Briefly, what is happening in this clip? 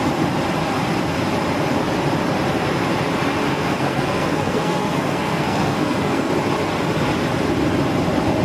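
E-2D Hawkeye's twin turboprop engines running with propellers turning while it taxis on a carrier deck: a loud, steady engine and propeller noise with a thin high whine over it.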